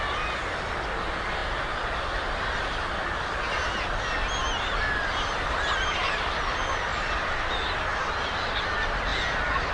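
A dense chorus of many waterbirds calling at once: short overlapping calls with thin rising and falling notes, forming a steady din.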